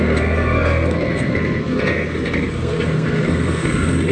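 Steady low drone of a vehicle in motion, engine and road noise heard from on board.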